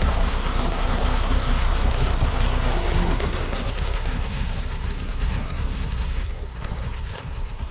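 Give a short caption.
Small boat underway on a river: its motor running, with water rushing past the hull and wind on the microphone.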